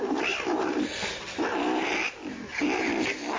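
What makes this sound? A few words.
cat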